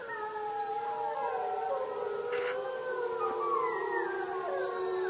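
A wolf pack howling in chorus: several overlapping howls rising and falling in pitch, with short falling yips joining in after about four seconds.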